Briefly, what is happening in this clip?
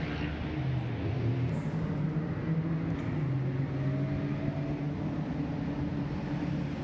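Historic racing car engines running on the circuit, their pitch rising and falling as the cars change speed.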